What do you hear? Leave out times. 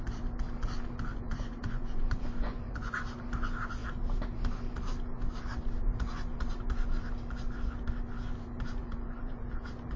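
Stylus scratching across a drawing tablet in quick irregular handwriting strokes, over a faint steady electrical hum.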